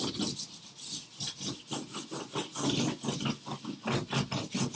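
A stick of charcoal rubbed hard back and forth over drawing paper taped to a wall, a rasping scrape in quick, even strokes, about three to four a second. It is toning the paper, laying down an even mid-tone of charcoal.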